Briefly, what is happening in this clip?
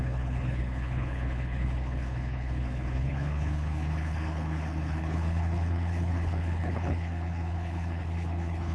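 Bobcat MT85 mini track loader's diesel engine running steadily.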